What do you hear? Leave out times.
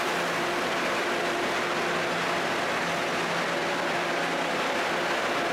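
Seoul Subway Line 2 train pulling out of the station.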